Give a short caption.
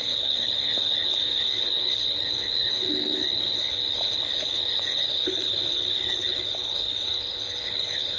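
Night chorus of insects: a steady high trill.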